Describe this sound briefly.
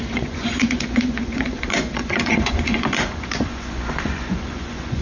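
Irregular light clicks and taps of hands and a metal tool handling a vintage sewing machine.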